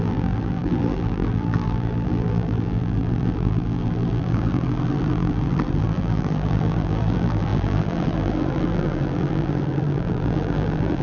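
Engine of an off-road Toyota 4x4 running under load as it drives over rough, rutted ground, its pitch rising a little about four and a half seconds in.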